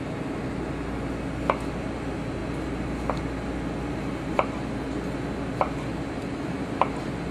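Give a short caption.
Kitchen knife slicing heirloom tomatoes and knocking on the cutting board.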